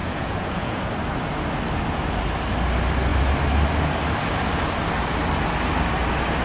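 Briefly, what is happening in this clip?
Heavy rain downpour hissing steadily, with low rumbling and cars passing on the wet street.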